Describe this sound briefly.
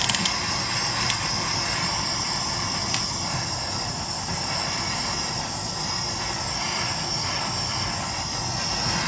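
Steady background hiss with an even, high insect-like chirring.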